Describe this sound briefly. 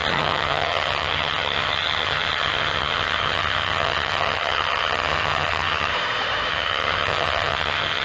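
Small electric RC buggy driven hard on a tiled floor, heard from a camera on the car itself.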